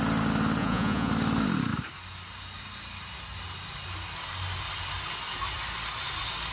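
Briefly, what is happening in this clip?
Hydraulic pump drive of a homemade 1/8-scale RC Cat 390F excavator running under load, a mechanical whine whose pitch rises and falls as the boom and bucket work.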